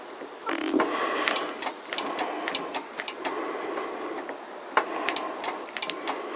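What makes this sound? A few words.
brake lever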